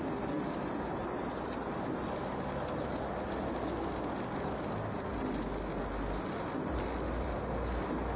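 Insects chirring in a steady high-pitched trill that swells and fades slightly, with a low rumble coming in about five seconds in.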